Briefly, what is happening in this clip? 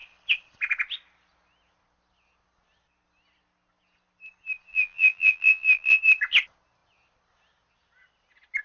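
A bird chirping in three bursts of quick, repeated high notes, with silence between them.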